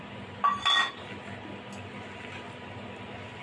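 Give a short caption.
A metal spoon clinking against a metal mixing bowl.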